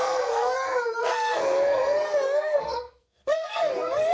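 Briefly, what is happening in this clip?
Two Alaskan malamutes howling together in long, wavering howls, their voices overlapping.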